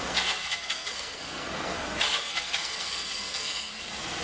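Two spells of rapid rattling clicks, one near the start and a longer one from about two seconds in, over a low steady street rumble.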